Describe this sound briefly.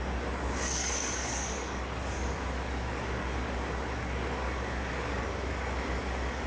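Hydraulic power pack's electric motor and pump running steadily, driving the pusher's cylinders as they extend.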